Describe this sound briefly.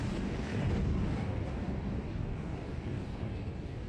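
The Beirut port explosion of stored ammonium nitrate. A steady rushing noise.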